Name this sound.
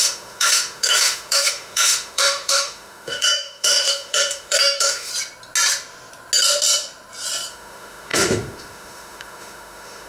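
spoon and saucepan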